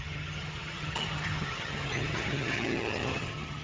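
An engine running steadily at a low hum, with one sharp click about a second in.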